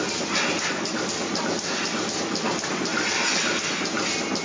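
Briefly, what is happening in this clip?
Water spraying from a hose onto the steel stalls and grated floor of a milking parlour.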